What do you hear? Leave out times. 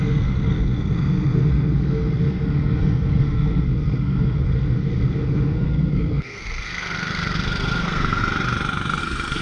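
Motorcycle engine running steadily at cruising speed, a constant rumble.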